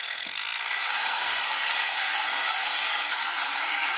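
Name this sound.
toy excavator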